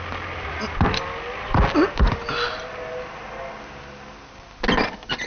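Door latch clicking about half a second in, then two dull thuds as a wooden door is pushed open; a few more short knocks near the end.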